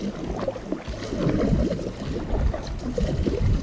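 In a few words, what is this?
kayak paddling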